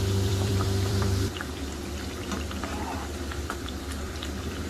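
Rounds of khasta pori dough deep-frying in hot oil in a pan: a soft sizzle scattered with small crackles and pops. A steady low hum runs under it and cuts off about one and a half seconds in.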